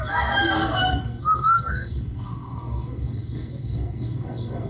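A rooster crowing for about a second, followed half a second later by two short, loud rising squeaks.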